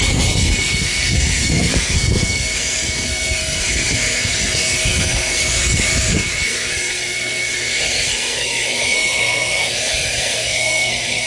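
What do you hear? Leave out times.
Corded Ryobi electric leaf blower running steadily, a constant motor whine with rushing air.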